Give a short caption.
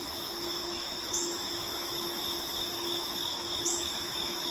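Steady chorus of crickets chirping in a fast even pulse.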